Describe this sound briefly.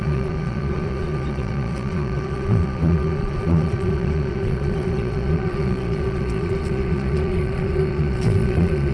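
Airbus A319 cabin noise while taxiing after landing.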